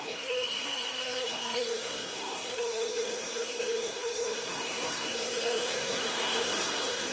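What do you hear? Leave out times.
Eureka Maxima upright vacuum cleaner switched on.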